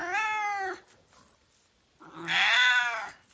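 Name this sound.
cat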